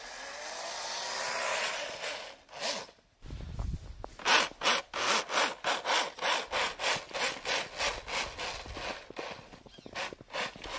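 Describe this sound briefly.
Electric RC snowmobile's 540 motor and gear drive whining, its pitch rising and falling with the throttle.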